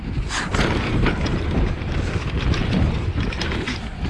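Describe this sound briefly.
Wind buffeting an action camera's microphone over the low rumble of mountain bike tyres rolling on a dirt trail, with a few sharp knocks as the bike hits bumps and lands.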